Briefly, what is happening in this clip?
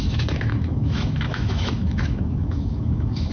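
Hardcover picture book being handled.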